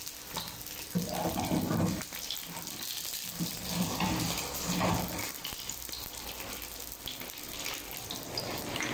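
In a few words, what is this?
frying eggs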